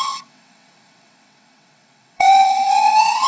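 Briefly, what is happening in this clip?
Gibbon calling.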